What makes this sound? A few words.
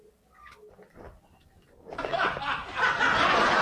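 laughter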